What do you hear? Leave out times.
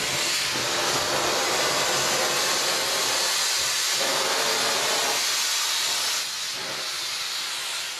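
Kärcher steam cleaner jetting steam through a fitted nozzle attachment.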